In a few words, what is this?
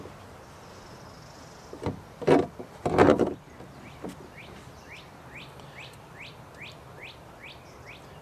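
bird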